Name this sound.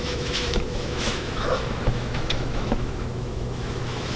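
room tone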